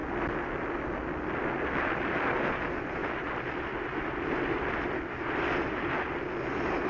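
Wind rushing over the microphone of a camera on a moving bicycle, mixed with tyre noise on asphalt; a steady noise that swells and eases irregularly.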